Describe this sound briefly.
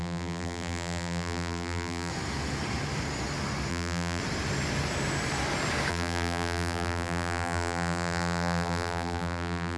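Road traffic passing near a railroad grade crossing, over a steady low engine hum.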